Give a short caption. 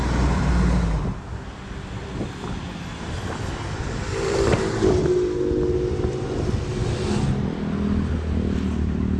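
Road traffic on a busy city avenue: cars and city buses passing one after another, each engine and tyre noise swelling and fading away.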